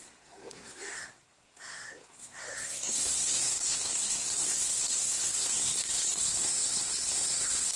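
Sliced onions dropped into hot cooking oil in a large aluminium karahi, starting a loud, steady sizzle of frying about two and a half seconds in.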